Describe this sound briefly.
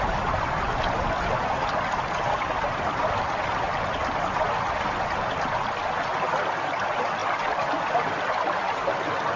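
Recorded calm water sound: a steady wash of running, trickling water.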